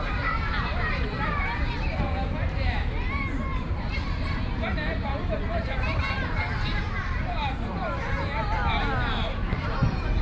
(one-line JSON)
{"title": "碧湖公園, Taipei City - Kids play area", "date": "2014-03-15 16:49:00", "description": "Sitting in the park, Kids play area\nBinaural recordings", "latitude": "25.08", "longitude": "121.59", "timezone": "Asia/Taipei"}